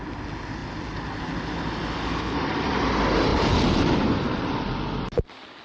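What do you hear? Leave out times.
Steady rain hiss with a vehicle passing on the wet road.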